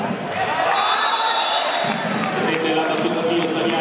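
Volleyball rally in an indoor sports hall: the ball is struck on a jump serve about half a second in, over continuous crowd shouting and voices. A high steady whistle-like tone sounds from about a second in for over a second.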